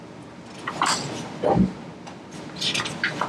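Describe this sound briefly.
Sheets of paper rustling and being shuffled by hand, in short irregular bursts.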